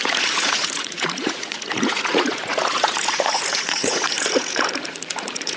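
Hooked char thrashing at the water's surface near the bank, with irregular splashes and slaps as it is brought to a landing net.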